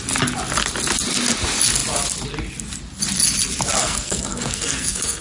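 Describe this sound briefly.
Loose costume jewelry, metal chains, bangles and beads, clinking and rattling in small irregular clicks as hands sort through a pile of it.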